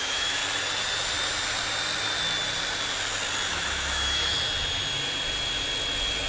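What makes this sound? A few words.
angle grinder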